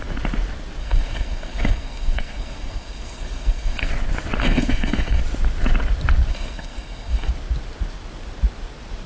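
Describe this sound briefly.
Footsteps and gear rustling as a player moves through dry grass and gets down into cover, with low rumble on the head-mounted camera's microphone.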